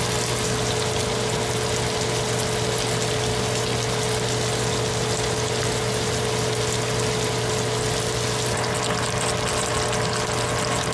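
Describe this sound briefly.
Onions, peppers and bacon sizzling in a frying pan over a steady low hum.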